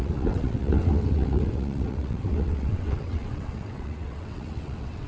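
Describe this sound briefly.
Articulated PCC tram rolling past on street rails and moving away.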